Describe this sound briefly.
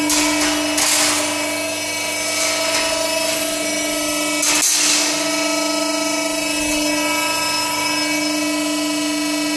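Harsle CNC hydraulic press brake running with a steady machine hum, with a few sharp clicks spread through it.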